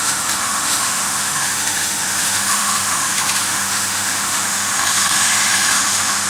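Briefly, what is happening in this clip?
Märklin H0 model train running on metal M-track: a steady rolling, rushing noise with faint clicks and a low hum beneath.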